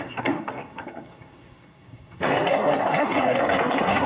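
Old Caterpillar D9 bulldozer's engine: loud, crackly running noise fades away over the first two seconds, then the engine comes back in suddenly and loudly about two and a half seconds in and keeps running.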